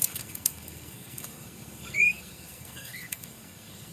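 Guinea pig squeaking: one short, loud, rising squeak about two seconds in, then a fainter rising squeak about a second later.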